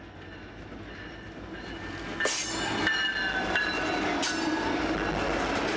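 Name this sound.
freight train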